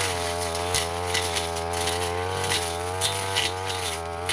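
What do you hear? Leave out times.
Petrol brush cutter running at high speed with its metal blade cutting through dense undergrowth and woody saplings. The engine pitch dips and recovers again and again as the blade bites into the growth, with a few sharp knocks along the way.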